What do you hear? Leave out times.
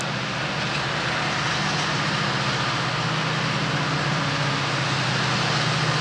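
Two EMD diesel-electric locomotives, a CP SD60 and a UP SD70M, approaching under full throttle with their two-stroke EMD 710 engines in notch 8, a steady engine drone that grows steadily louder as they near.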